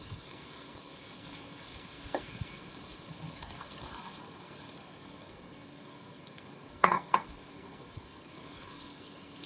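Spoon stirring boiled potatoes in tomato masala in a kadhai, with a few light knocks and a sharp double clack of metal about six and a half seconds in.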